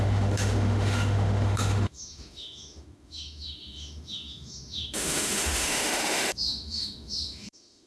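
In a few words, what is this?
kitchen utensils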